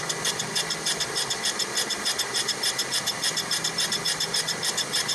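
Surface grinder's abrasive wheel grinding a high-speed steel blank: a steady motor hum with a fast, even pulsing hiss of wheel on steel, about seven pulses a second.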